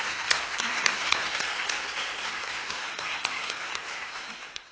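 Audience applauding, a dense patter of many hands clapping that fades in the last second and then cuts off abruptly.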